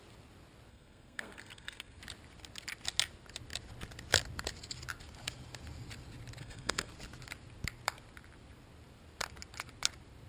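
Handling noise: an irregular run of clicks, taps and rustles as plastic video glasses and their cables are moved about, starting about a second in.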